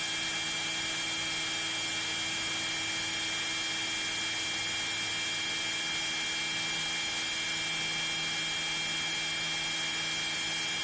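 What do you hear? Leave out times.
Radio-controlled scale model helicopter running in flight, heard from inside its own cabin: a loud, steady mechanical whine with several high tones held constant over a rushing noise.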